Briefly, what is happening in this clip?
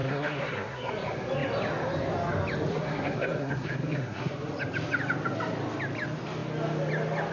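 White chickens clucking in low, continuous murmurs, with quick runs of short high chirps throughout.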